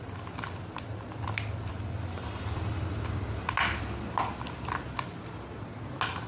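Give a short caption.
Fingers scooping and squeezing damp slate chips and powder in a plate.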